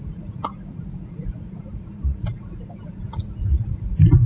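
Computer mouse clicking: a few single clicks spread out about a second apart, then a quick cluster of clicks near the end, over a faint steady hum.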